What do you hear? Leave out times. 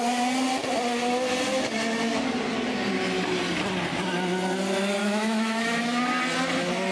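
IndyCar race cars' twin-turbo V6 engines accelerating past, one after another with no gap: each engine's pitch climbs and drops sharply at every upshift, several cars overlapping.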